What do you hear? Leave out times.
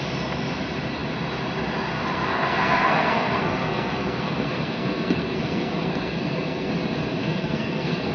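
Freight cars of a Kansas City Southern manifest train rolling steadily past. Over this, a tractor-trailer drives by close at hand.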